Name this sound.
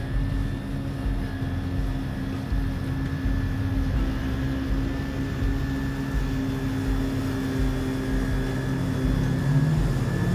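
lawn mower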